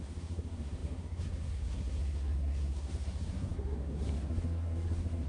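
A steady low hum runs throughout, with a few faint crinkles of thin plastic food-prep gloves as rice is pressed into sushi by hand.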